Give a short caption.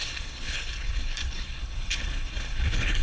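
Snow hissing and scraping under a board sliding down a groomed slope, swelling and fading with the turns, over a steady low rumble of wind on the microphone.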